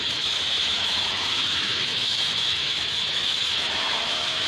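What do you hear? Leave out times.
Freight train of coal hopper cars rolling past.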